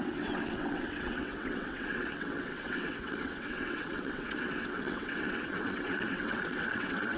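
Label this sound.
kayak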